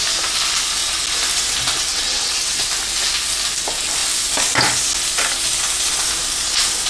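Kitchen knife trimming a softened cabbage leaf on a wooden cutting board: one sharp knock about four and a half seconds in and a few lighter taps, over a faint steady hiss.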